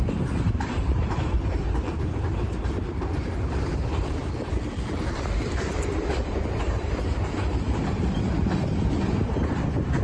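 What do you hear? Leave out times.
Freight train of tank cars and covered hopper cars rolling past: steady rumble of steel wheels on rail with fast clicking over the rail joints.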